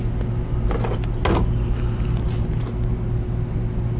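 A trading card being handled with a clear rigid plastic toploader: faint plastic handling clicks and one sharp tap about one and a half seconds in, over a steady low hum.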